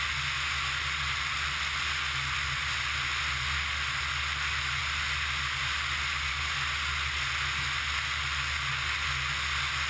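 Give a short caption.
Steady rush of airflow over a camera mounted outside a Pipistrel Virus ultralight in flight, with the low, even drone of its engine and propeller underneath.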